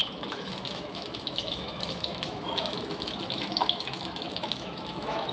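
Egg paniyaram batter sizzling in hot oil in the wells of a cast paniyaram pan as it is ladled in, a steady hiss with frequent small crackles and pops.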